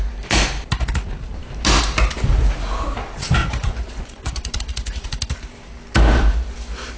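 Hands slapping eggs down onto a wooden tabletop: several heavy thumps, the loudest near the end, with eggshells breaking. A run of small quick clicks comes between the later thumps.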